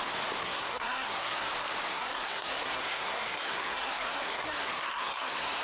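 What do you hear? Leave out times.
Pork trotters sizzling steadily as they fry in hot oil.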